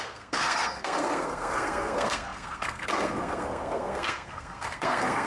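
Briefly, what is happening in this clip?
Skateboard rolling on concrete, with the wheels' rolling rumble broken by many sharp clacks of the board popping and landing.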